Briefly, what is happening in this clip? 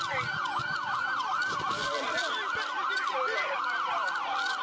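Police sirens in a fast yelp.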